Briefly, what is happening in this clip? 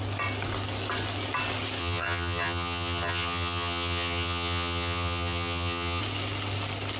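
Vegetables sizzling in a stainless steel pot as they are stirred, with sharp clinks and scrapes of the utensil against the pot and a steady low hum from the electric cooktop.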